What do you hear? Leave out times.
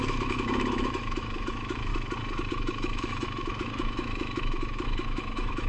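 2020 KTM 300 XC-W TPI's single-cylinder two-stroke engine running at low revs while trail riding, with some clatter from the bike.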